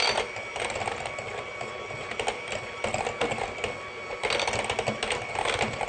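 Electric hand mixer running, its beaters whipping softened cream cheese and melted butter in a glass bowl. There is a steady motor whine, with frequent clicks and knocks as the beaters hit the glass, busiest about two-thirds of the way through.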